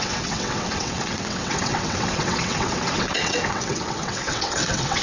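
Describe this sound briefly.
Cornmeal-breaded catfish pieces frying in hot oil in a skillet: a steady, crackling sizzle.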